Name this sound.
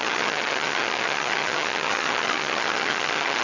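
rushing noise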